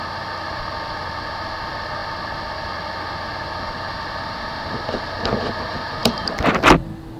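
Recording of a hard drive with a bad motor IC, powered on: a steady mechanical hum made of several whining tones. About six seconds in come a few sharp knocks and clicks, after which only a single steady low hum remains.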